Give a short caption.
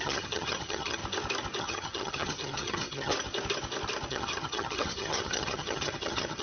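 1½ horsepower Novo hit-and-miss stationary engine running.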